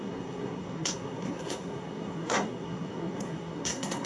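Sharp clicks and crinkles of a hot sauce bottle's cap and plastic seal being worked open by hand: one click about a second in, another about two and a half seconds in, and a quick run of small clicks near the end, over a steady low room hum.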